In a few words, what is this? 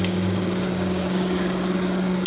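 fly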